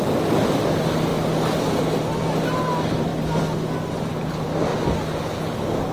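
Yamaha outboard on a center-console boat running with a steady low drone as the hull pounds through rough inlet chop, water rushing and splashing, with wind on the microphone.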